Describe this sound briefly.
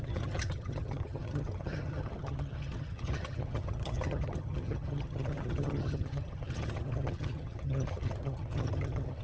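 Wheels of a rig pulled by a team of Siberian huskies rolling over a bumpy dirt trail: a steady low rumble with frequent rattles and knocks.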